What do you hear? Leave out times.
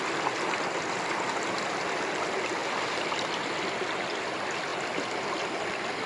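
Shallow river flowing over rocks and gravel: a steady, faint rushing hiss.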